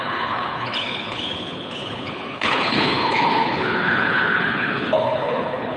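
Badminton doubles rally in a large hall: rackets striking the shuttlecock and players' feet thudding on the court. A sharp, loud hit comes a little over two and a half seconds in, followed by a louder stretch of play.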